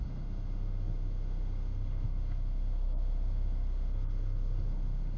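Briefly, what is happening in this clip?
Boat engine running steadily at trolling speed, a low drone.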